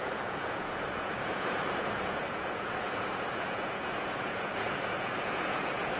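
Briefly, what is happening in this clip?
Rain falling in gusty wind: a steady hiss that swells and eases, with wind buffeting low down.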